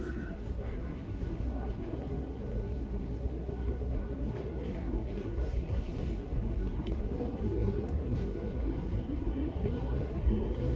Ottignies-Louvain-la-Neuve, Belgium - Ottignies station
The Ottignies station on a saturday morning. Security guards discussing very quietly near the door, a woman lets the phone fall on the ground. Walking in the tunnel and on the platform. Train to Brussels arrives, I embark. Quiet discussions in the train, a person on the phone with a strong accent.